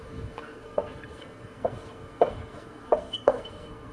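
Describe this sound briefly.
Marker tapping and knocking on a whiteboard while letters are written.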